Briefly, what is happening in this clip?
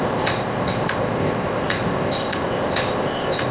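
Microneedling radiofrequency (MNRF) handpiece firing its needles shot after shot.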